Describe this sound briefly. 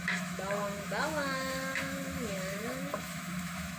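Minced garlic sizzling in hot oil in a nonstick pan as it is stirred with a wooden spatula, with a few sharp taps of the spatula against the pan.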